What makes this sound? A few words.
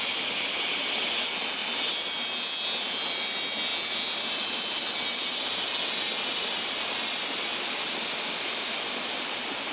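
insects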